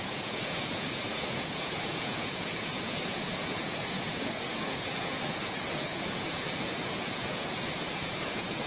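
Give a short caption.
Waterfall rushing: a steady, loud wash of falling water into a pool.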